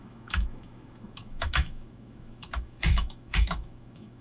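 Computer keyboard keys being pressed: about a dozen short, irregularly spaced clicks and taps.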